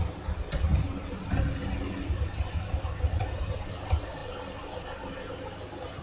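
Typing on a computer keyboard: scattered keystroke clicks in short irregular clusters, with pauses between them.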